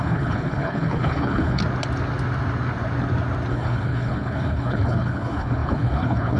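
Boat motor running steadily at slow trolling speed, a low even hum under wind and water noise. A couple of sharp clicks come about one and a half seconds in.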